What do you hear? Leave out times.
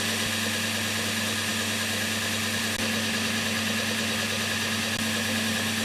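A few light clicks as the blade is set in its clamping jig.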